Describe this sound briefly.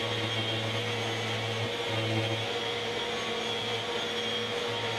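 Random orbital sander running steadily while sanding a walnut live edge, with a dust extractor drawing through its hose.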